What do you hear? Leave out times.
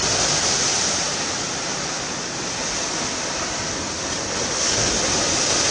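Sea surf.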